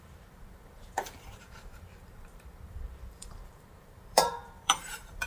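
Salad being mixed by hand in a stainless steel bowl, with a few sharp metallic clinks against the bowl that ring briefly: one about a second in and three in quick succession near the end.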